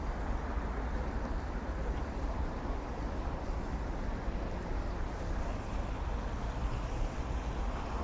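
Steady city traffic noise from a busy avenue: an even, continuous rumble with no single vehicle standing out.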